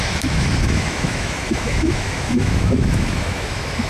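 Storm wind buffeting the microphone, a low gusty rumble that swells and fades, over the faint hiss of distant breaking surf. A single sharp click sounds about half a second in.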